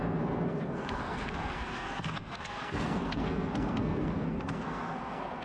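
Ice hockey play in a rink: skates scraping on the ice under a steady din, with sharp clicks of sticks and puck scattered through it.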